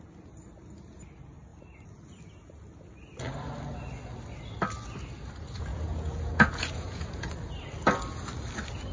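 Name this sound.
charcoal fire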